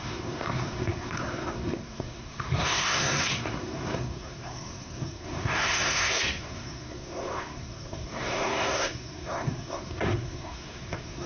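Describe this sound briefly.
Chalk scraping across a chalkboard in about five separate strokes as a large circle is drawn.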